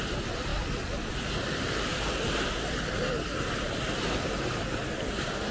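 Small Mediterranean waves breaking and washing up a sandy shore in a steady surf hiss, swelling a little partway through, with wind rumbling on the microphone.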